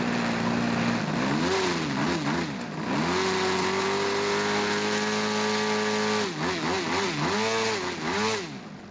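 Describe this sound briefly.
Petrol engine with tuned pipes (a GP 76) on a Pilot RC Laser 88" aerobatic model plane, run up on the ground. It idles steadily.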